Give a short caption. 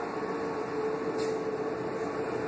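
A New Flyer D40LF transit bus under way, heard from inside the passenger cabin.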